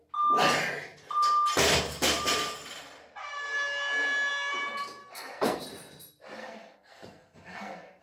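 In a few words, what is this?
interval timer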